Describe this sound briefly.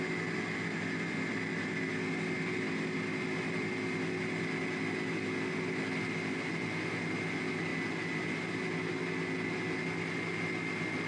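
Engines of a Boeing 747-400, four General Electric CF6-80C2 turbofans, heard inside the cabin from behind the wing at climb power: a steady drone with a high whine over a low hum.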